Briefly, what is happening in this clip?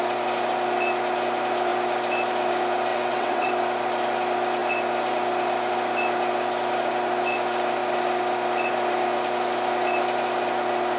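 Steady electrical hum of an LH-15a induction heater running while it heats a copper tubing joint for soldering.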